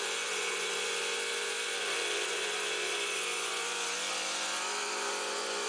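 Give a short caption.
Small two-stroke engines of a WSK motorcycle and a Komar moped revving hard, their rear wheels spinning and digging into loose sand. The revs dip and climb again several times as the wheels bog down and break free.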